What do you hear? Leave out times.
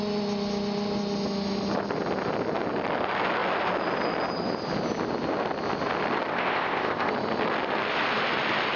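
Small FPV model aircraft's electric motor and propeller humming at a steady pitch.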